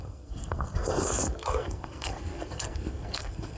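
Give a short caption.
Close-miked biting and chewing of fried snacks and steamed momos, with crunching and many sharp, wet mouth clicks throughout.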